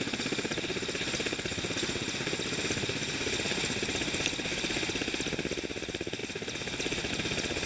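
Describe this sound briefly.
Mil Mi-8 helicopter's twin turboshaft engines and main rotor running loud and steady as it hovers low and settles onto the ground, a steady high turbine whine over heavy rotor noise.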